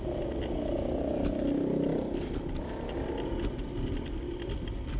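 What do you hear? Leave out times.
Steady street traffic and road noise heard while riding a bicycle along a town road, with a low rumble throughout.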